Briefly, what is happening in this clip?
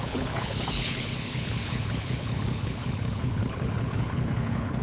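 Seawater churning and rushing in a wake, over a low boat-engine rumble and wind.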